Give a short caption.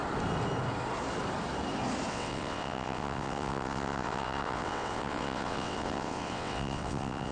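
Loaded coal hopper wagons of a freight train rolling past close by: a steady noise of wheels running on the rails, with faint high wheel squeals coming and going.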